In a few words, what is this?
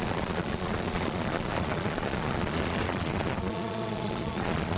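drone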